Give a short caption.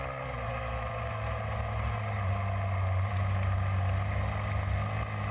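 Motorcycle engine running hard, its revs climbing and falling repeatedly through gear changes.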